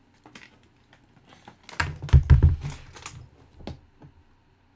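Handling noise: scattered clicks and knocks as things are moved about, then a cluster of heavy thumps and clatter about two seconds in as an aluminium hard case is lifted and set down on a desk, followed by a few lighter clicks.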